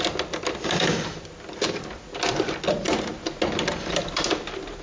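Insulated wires being pulled and pushed by hand through a distribution board, rustling and clicking irregularly against the plastic circuit breakers and terminal blocks, with sharper clicks about a second in and again about three seconds in.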